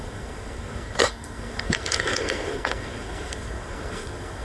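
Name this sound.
airsoft gun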